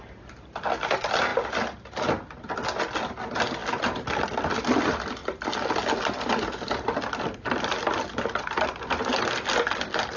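Clear plastic blister packaging crinkling and crackling in quick, irregular clicks as hands pull an action figure free of its tray.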